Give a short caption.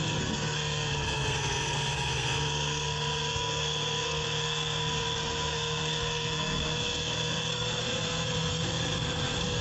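Mini RC helicopter's small electric motor and rotors, heard up close from its onboard camera.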